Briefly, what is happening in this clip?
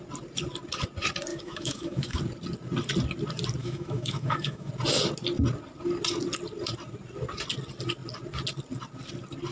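Close-up chewing and mouth sounds of someone eating rice with rasam by hand, with many small clicks and wet smacks. A few sharp knocks stand out.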